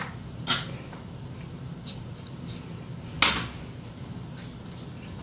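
A few short metallic clinks and taps as stainless-steel diamond sieve rings and a mesh sieve plate are handled and fitted together, the loudest about three and a half seconds in with a brief ring.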